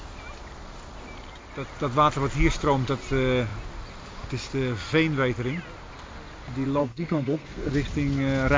over het scheprad
molenaar Kees vertelt over het houten scheprad
Leiden, The Netherlands, 9 July, 15:45